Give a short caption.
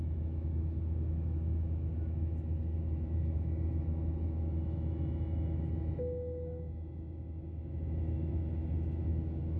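Airliner cabin noise in flight: the steady low drone of the jet engines and airflow.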